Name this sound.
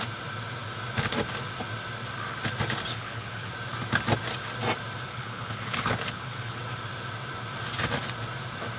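knife chopping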